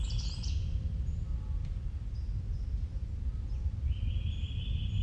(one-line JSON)
{"title": "Morning sounds in Lagoni di Mercurago natural park.", "date": "2010-03-28 17:30:00", "description": "Italy, Arona. Nature park. Robin singing, airplane flying over, distant churchbell.", "latitude": "45.74", "longitude": "8.55", "altitude": "310", "timezone": "Europe/Berlin"}